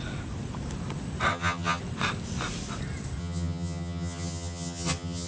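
A few short, breathy puffs of a person blowing through an egg held at the mouth, then a single sharp click near the end.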